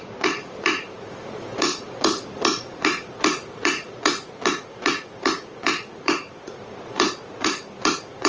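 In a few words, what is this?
hammer on anvil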